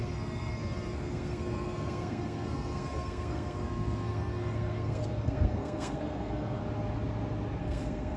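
Steady low hum of a city outdoors: distant traffic and machinery, with a few faint clicks about halfway through and near the end.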